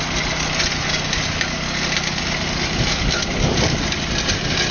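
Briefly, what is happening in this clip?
Utility vehicle engine running steadily at low speed, under a rough crackling and scraping as the kerb edger's cutting head chews through turf, soil and grit along the kerb edge.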